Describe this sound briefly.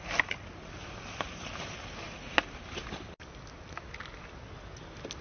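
A wooden-handled ladle scooping broth from a metal cooking pan, knocking against the pan and the shells in it: scattered sharp clicks and knocks over a soft steady hiss.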